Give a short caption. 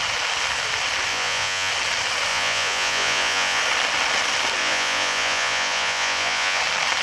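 Leafy greens sizzling and crackling in a hot aluminium karahi, a steady hiss as they wilt in the heat.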